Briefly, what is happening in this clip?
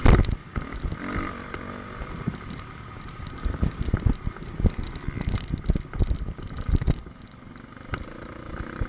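Dirt bike engine revving up and down as it is ridden over motocross jumps, heard from a helmet camera.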